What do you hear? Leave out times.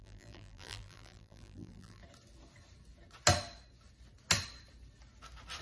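Light clicks, scrapes and taps of a flat-pack side table being assembled by hand, with the black metal frame and hardware knocking against the wood-look panel.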